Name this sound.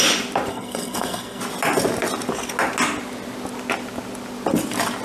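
saucepan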